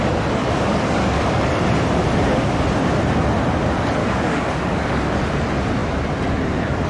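Ocean surf breaking on a sandy beach: a steady, loud wash of noise with no distinct events.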